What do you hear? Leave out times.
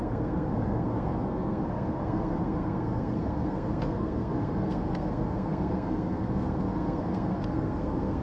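Steady cabin noise of a Boeing 777-200ER in descent: engine drone and rushing air heard inside the cabin from a window seat beside the engine, even throughout.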